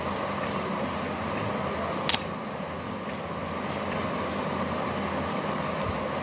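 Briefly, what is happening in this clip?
A steady hum and rush, with a few sharp clicks and rustles as paper wrapping is pulled off a small cardboard ring box and the box is opened.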